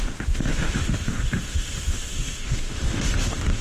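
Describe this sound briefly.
Mountain bike riding fast down a dirt singletrack: tyres crunching over dirt and grit, with frequent knocks and rattles from the bike over bumps, under a steady rush of wind on the microphone.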